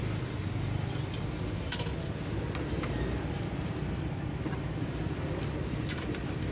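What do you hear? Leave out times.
Busy street-food stall ambience beside a roadside: a steady low rumble of traffic and the stall, with a few sharp clicks and clinks scattered through.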